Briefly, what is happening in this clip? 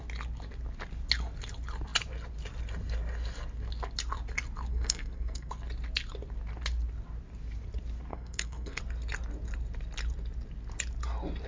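Close-miked eating: wet chewing and biting with many sharp mouth clicks and occasional crunches, over a steady low hum.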